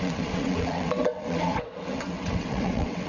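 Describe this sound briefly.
A steady mechanical hum with a low rumble underneath, like a running fan or motor.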